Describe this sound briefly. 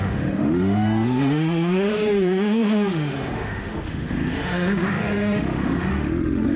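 KTM 150 SX two-stroke motocross bike ridden hard, its engine revving up and dropping back again and again, about a dozen times, as it accelerates, shifts and slows for corners.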